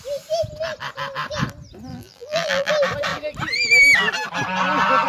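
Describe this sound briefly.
White domestic geese honking repeatedly in rapid, harsh calls.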